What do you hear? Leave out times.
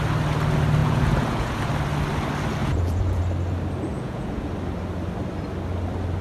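Shallow stream running over rocks and small rapids: a steady rush of water with a low rumble underneath.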